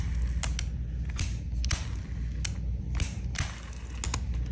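Jitai baitcasting reel being worked by hand: its handle is cranked and its thumb bar clicked, giving about ten sharp clicks at irregular intervals, with a faint whir of the turning gears in the first two seconds.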